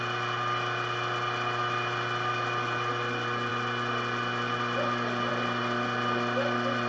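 Pantograph mill's spindle running steadily as its small cutter routes a block of wood printing type: a constant motor whine made of several held tones over an even hiss.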